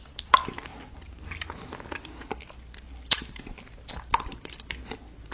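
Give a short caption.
Close-miked candy eating.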